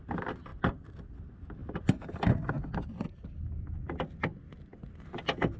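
Plastic clicking, knocking and scraping of a turn signal bulb socket being wiggled and twisted into the back of a Mazda CX-5 headlight housing, with many short irregular clicks close to the microphone.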